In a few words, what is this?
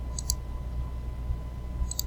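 computer mouse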